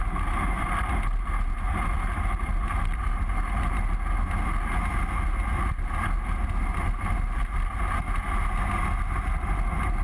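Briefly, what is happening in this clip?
Steady wind buffeting a handlebar-mounted GoPro's microphone as a bicycle rolls fast downhill on asphalt, a constant deep rumble with an even rush over it.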